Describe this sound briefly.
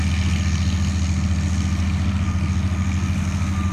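Crawler dozer's diesel engine running steadily under load, pulling a deep-ripping plough through the soil, with a deep even drone that holds constant throughout.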